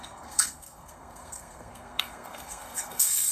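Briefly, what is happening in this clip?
Eating sounds: a wooden spoon tapping a small glass bowl and quiet chewing, heard as scattered soft clicks.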